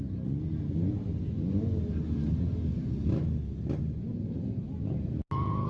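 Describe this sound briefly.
Sport-bike engines revving hard during stunt riding.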